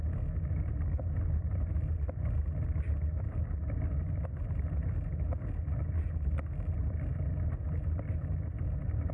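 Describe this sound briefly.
Steady low rumble of wind buffeting the microphone of a bicycle-mounted GoPro camera as the bike rolls along a paved road.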